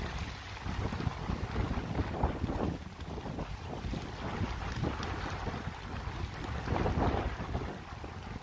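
Wind buffeting the microphone: a gusty low rumble that rises and falls, strongest a little before the end.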